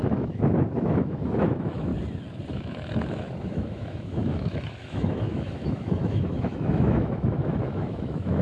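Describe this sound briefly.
Underbone motorcycle engines revving on a steep dirt hill climb, the pitch wavering and surging, mixed with people shouting.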